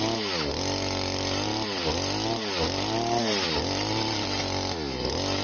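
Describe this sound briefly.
NTM TB25 petrol earth auger's two-stroke engine running hard as the spiral bit bores into the soil.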